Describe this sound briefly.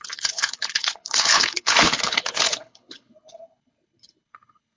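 A trading card pack's wrapper is torn open and crinkled by hand.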